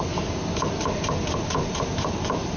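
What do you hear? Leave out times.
Chef's knife slicing a red onion on a cutting board.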